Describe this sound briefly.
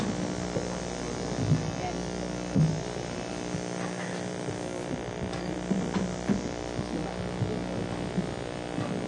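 Steady electrical mains hum, with a few faint short knocks.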